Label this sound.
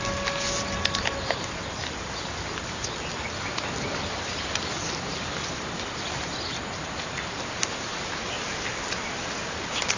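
rain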